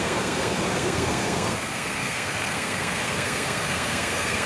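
Water rushing and cascading over rocks in a stream and waterfall: a steady, even rush, which shifts slightly in tone and drops a little in level about two seconds in.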